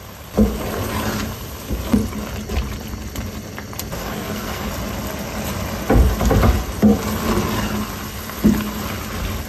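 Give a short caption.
Wooden spoon stirring a thick chickpea curry in a stainless steel pan.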